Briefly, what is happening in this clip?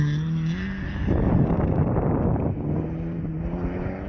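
Rally cars on a snow stage.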